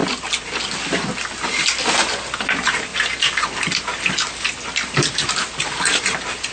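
People eating Doritos nachos: wet chewing with many scattered crunches and clicks, and forks tapping and scraping on plates.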